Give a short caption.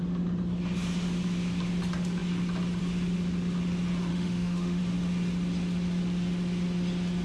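Drum coffee roaster and cooling tray running with a loud, steady motor hum.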